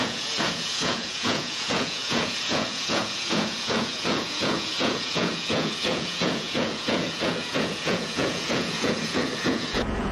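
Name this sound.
model train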